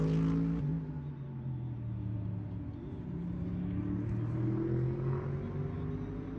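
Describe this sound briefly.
Motor engines revving, their pitch sweeping up and down again and again.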